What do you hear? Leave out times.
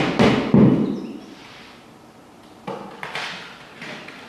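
Claw hammer driving a fine finishing nail through a carpet tile into a wall: a few light taps.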